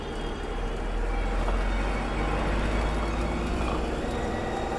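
Bus engine running and road noise inside a moving sleeper coach: a steady low rumble that grows a little louder about a second in.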